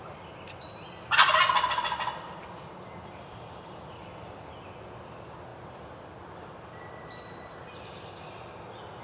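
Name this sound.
turkey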